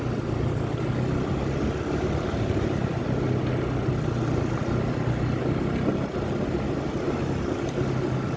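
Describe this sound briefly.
Scooter engine running at riding speed, with wind and road noise on the rider's microphone as it travels over a rough dirt road.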